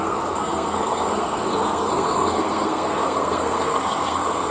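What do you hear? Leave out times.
Steady ambience of insects buzzing, a high, pulsing whine, with scattered bird chirps over an even background hum.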